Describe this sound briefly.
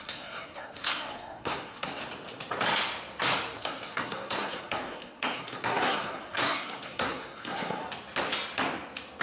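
Metal brake shoes and their springs knocking and clattering against wooden workbenches.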